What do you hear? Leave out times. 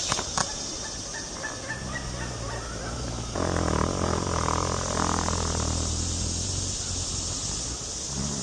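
Insects buzzing with a steady high drone that swells and fades.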